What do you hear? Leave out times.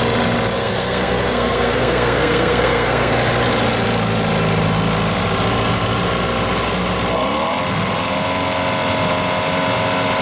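Johnson 15 hp outboard motor running in a test tank, its propeller churning the water.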